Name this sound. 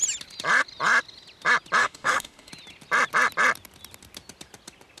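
honk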